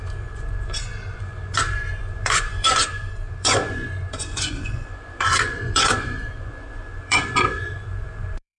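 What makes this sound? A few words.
spoon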